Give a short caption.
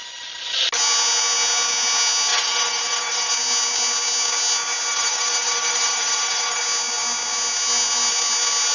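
AC TIG welding arc on aluminium buzzing steadily as filler rod is fed into the weld.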